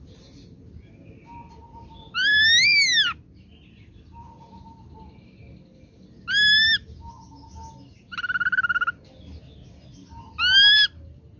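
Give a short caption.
Ashy drongo calling.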